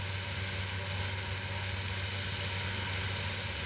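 Kitfox 4 light aircraft's engine and propeller running steadily at a constant throttle setting in flight, heard from inside the cockpit as an even, unchanging drone with a strong low hum.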